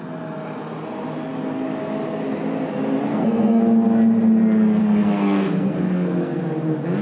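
Toyota minivan's engine and exhaust as it drives slowly past close by, growing louder about halfway through and easing off again near the end.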